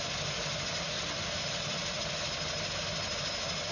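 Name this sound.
turboprop engine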